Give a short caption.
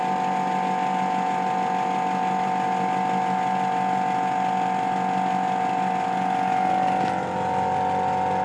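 Polly Trojan 5-inch gauge model steam locomotive chassis running on compressed air, its wheels and rods spinning freely off the track.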